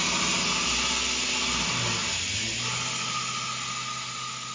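Tormach 770 CNC mill running a 2D contour pass with a 3/4-inch solid carbide end mill in aluminum: a steady hiss with a low machine hum. The tone shifts about two seconds in, and the sound fades toward the end.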